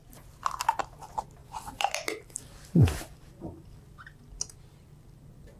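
A soft tongue-holding mouthpiece being fitted in the mouth: a scatter of quiet, sharp wet mouth clicks and smacks in two clusters, about a second in and two seconds in, with one short low vocal sound near the middle.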